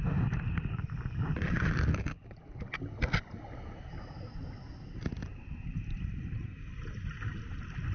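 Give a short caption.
Scuba diver breathing underwater through a regulator.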